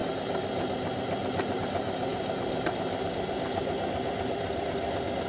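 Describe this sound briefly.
Singer Facilita Pro household sewing machine running steadily under the foot pedal, stitching a one-step buttonhole with its buttonhole foot: an even, rapid run of needle strokes at constant speed.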